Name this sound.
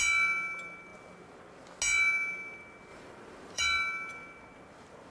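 bell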